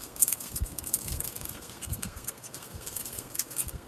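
Plastic wrapper of a small cherry lollipop crinkling and crackling in short spells as it is picked at and peeled off by hand.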